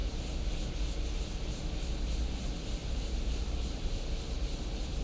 Next to the tracks, Factory sound, Cicada cry, Traffic sound, The train runs through, Railroad Crossing